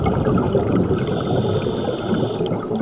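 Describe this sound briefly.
Scuba diver breathing through a regulator underwater.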